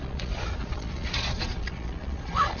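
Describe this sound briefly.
Handling noises from work on an air-conditioner capacitor and its wiring.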